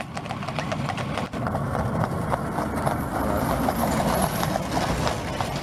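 Hooves of two feathered horses clip-clopping on a tarmac road as they pull a horse-drawn bow-top wagon close past, with the rumble of its wooden spoked wheels on the road. The sound swells to its loudest about halfway through, as the horses and wagon are nearest.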